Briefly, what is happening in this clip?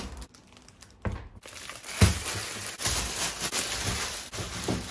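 Kitchen tap running into a sink with water splashing, cutting off and starting again several times.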